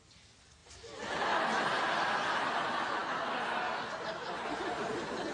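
Studio audience laughing, starting about a second in after a brief hush and holding steady.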